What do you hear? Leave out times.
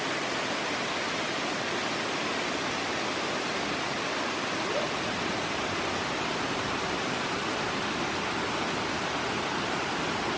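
Steady rushing of a waterfall cascading over rock steps.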